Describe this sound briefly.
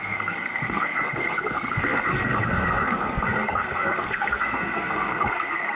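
Underwater sound recorded through a dive camera's housing.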